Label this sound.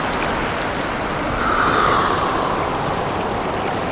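river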